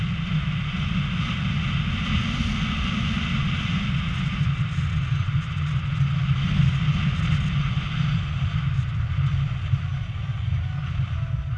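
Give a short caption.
2001 Honda Accord driving slowly, heard from a camera held outside the driver's window: engine and road noise with wind on the microphone.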